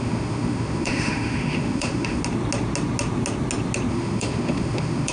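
Light, quick tapping of a thin metal candle tool against the rim of an amber glass candle jar. About a dozen small ringing clicks come at roughly four a second, after a single tap about half a second in.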